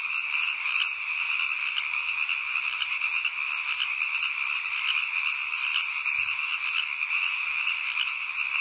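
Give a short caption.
A dense, steady night chorus of frogs, many voices trilling together without a break.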